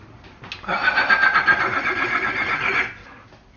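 A high, quavering whinny-like call, starting about half a second in, lasting about two seconds and cutting off sharply.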